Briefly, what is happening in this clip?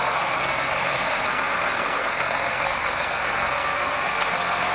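John Deere 8235R tractor's diesel engine running steadily, with a steady hum.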